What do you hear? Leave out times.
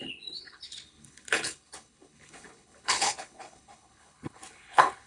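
Close eating sounds: a few short crunches and smacks as raw salad greens and food are chewed.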